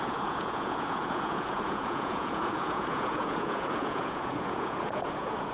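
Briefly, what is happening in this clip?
Creek water rushing steadily over small rock cascades.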